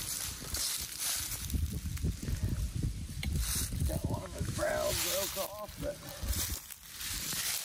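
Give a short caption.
Dry leaf litter rustling and crackling as a dead whitetail buck is handled and shifted on the ground.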